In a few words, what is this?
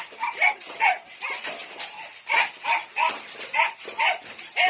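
dog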